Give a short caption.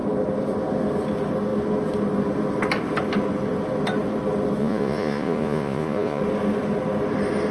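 Atlas metal lathe running steadily with a constant hum.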